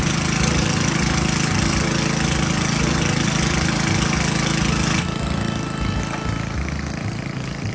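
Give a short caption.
Small gasoline engine of an old walk-behind rotary lawn mower running steadily.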